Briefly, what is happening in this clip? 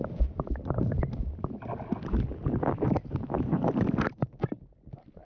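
Lake water heard through a submerged camera.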